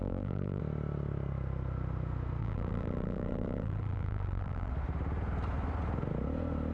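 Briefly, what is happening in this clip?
Bajaj Dominar 400's single-cylinder engine through a resonator in place of the catalytic converter and an Akrapovic slip-on muffler, heard while riding.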